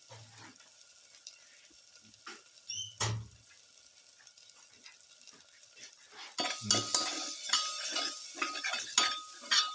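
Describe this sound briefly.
Spiced onion-tomato masala sizzling quietly in a metal pan.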